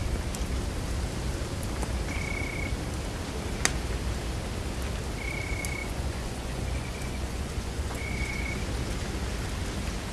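Night-camping ambience: a campfire crackling with sparse sharp pops, the loudest about three and a half seconds in, over a low steady rumble. A small night creature gives a short, high, even call of about half a second, repeated every two to three seconds.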